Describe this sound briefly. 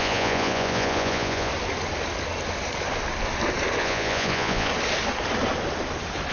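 Small waves splashing and washing against the rocks of a stone jetty, with wind buffeting the microphone in a low, steady rumble.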